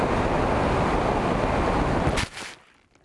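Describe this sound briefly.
Loud rush of wind across an onboard camera on an FPV flying wing in flight, mixed with the whine of its Nova 2206 brushless motor and propeller, the pitch gliding slightly.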